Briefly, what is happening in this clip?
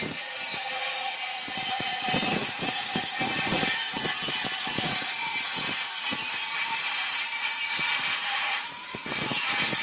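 Electric angle grinder with a thin cutting disc slicing through galvanized steel sheet: a loud, hissing grind over a steady motor whine.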